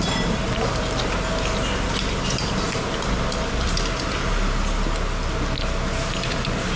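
Steady rumble of road traffic, with a faint steady hum and scattered light clicks over it.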